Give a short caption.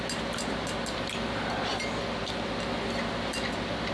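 Wooden chopsticks clicking and scraping irregularly against a ceramic bowl while the last noodles are scooped up, with a faint steady low hum underneath.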